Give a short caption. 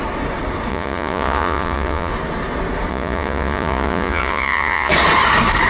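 Steady road and engine noise from a moving car.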